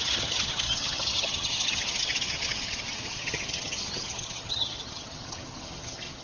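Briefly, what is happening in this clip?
Water splashing from a drain pipe outfall down a stone wall into a brick culvert channel, a steady hiss that swells as the outfall is approached, peaks while it is close, and fades after it is passed, leaving the quieter flow of the channel.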